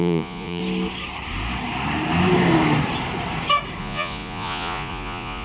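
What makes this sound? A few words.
truck engine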